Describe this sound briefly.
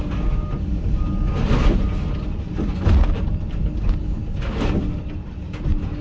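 Hyundai HX220AL excavator's diesel engine and hydraulics working hard, heard from inside the cab.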